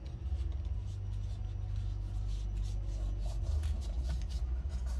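Soft rubbing and rustling of hands smoothing a folded sheet of cardstock flat on a cutting mat, over a low steady hum.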